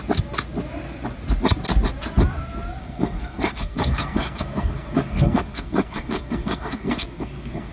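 A plastic bottle of Elmer's glue being squeezed: a string of irregular sharp clicks and crackles from the plastic bottle, stopping near the end.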